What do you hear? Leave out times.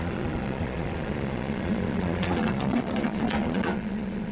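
Caterpillar 420D backhoe loader's four-cylinder diesel engine running steadily while the hydraulics work the backhoe arm, the engine note dipping and rising slightly under load.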